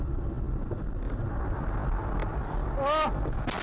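Car cabin road and engine rumble while driving on a snowy road, then a short wavering cry from a person about three seconds in, followed near the end by a crash: several sharp impacts as the car hits the snow.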